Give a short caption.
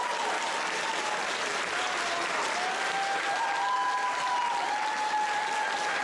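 Audience applauding, with long drawn-out cheers over the clapping.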